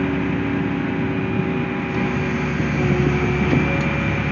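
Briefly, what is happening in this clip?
Ship's deck crane machinery running under lever control.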